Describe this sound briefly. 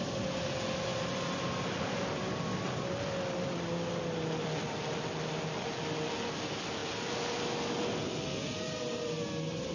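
5-inch FPV quadcopter's brushless motors and propellers whining, with a steady hiss underneath.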